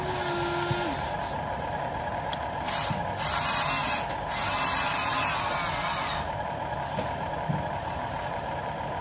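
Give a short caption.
Small electric motors and plastic gearboxes of radio-controlled toy construction models whirring over a steady whine, with louder bursts several times as the RC dump truck drives back and forth and the excavator arm moves.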